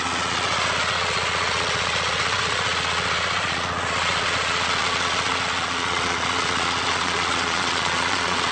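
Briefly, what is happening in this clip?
Walk-behind power tiller with a reaper attachment, its engine running steadily at working speed while the cutter bar mows standing wheat.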